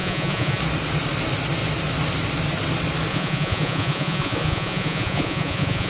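Chicken and shrimp frying in a pan: a steady sizzle.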